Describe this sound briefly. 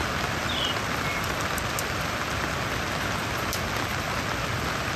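Steady hiss of rain, with occasional sharp snaps of dry twigs and kindling.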